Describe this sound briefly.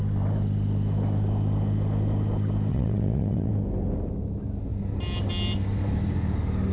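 A cruiser motorcycle's engine running under way in traffic, easing off and picking back up a few times.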